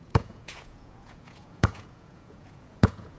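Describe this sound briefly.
A basketball being dribbled on concrete.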